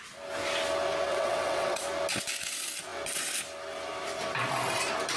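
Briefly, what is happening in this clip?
Sheet-metal parts clicking, clinking and scraping as they are handled.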